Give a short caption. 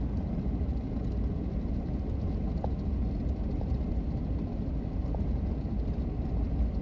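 A car driving at steady speed, heard from inside the cabin: an even low rumble of tyres and engine.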